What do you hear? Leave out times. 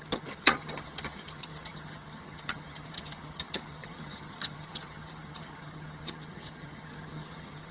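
Plastic zip tie being drawn tight around car wiring, its ratchet clicking in quick runs, with small handling knocks in between.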